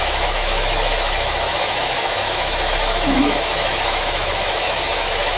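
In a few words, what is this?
hiss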